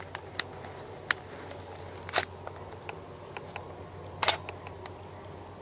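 Scattered sharp clicks and small cracks at irregular intervals over a low steady hum, the loudest about two and a half seconds in and a short cluster of them about four and a half seconds in.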